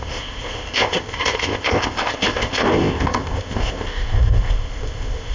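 A benchtop table saw being tipped and handled on a wooden-slat table: a string of knocks, clicks and scrapes as its styrofoam packing is worked out, with a low rumble near the end.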